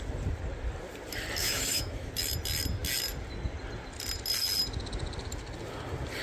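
Fishing reel in use while a big hooked fish is being played: about six short whirring bursts, with a run of fast, even clicks a little past the middle.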